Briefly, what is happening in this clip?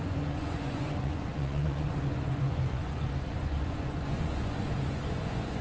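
Steady low machine hum over a faint hiss.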